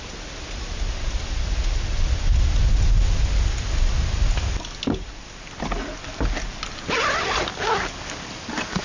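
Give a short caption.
Steady rain, with the clicks, knocks and rustles of camping gear being handled and packed by hand.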